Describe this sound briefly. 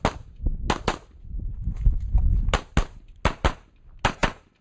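Handgun shots fired in quick pairs, about two shots on each target, in a rapid string of roughly eight pairs with short gaps between them.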